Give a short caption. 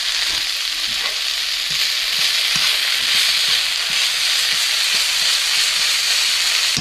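Diced peppers, red onion and jalapeños sizzling steadily in garlic butter in a hot non-stick pan as they are sweated down, with small scraping ticks from a spatula stirring them now and then.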